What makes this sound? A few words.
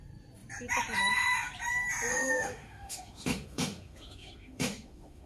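rooster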